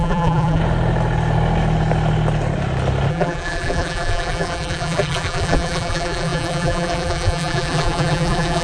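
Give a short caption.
John Deere Gator utility vehicle's engine running steadily.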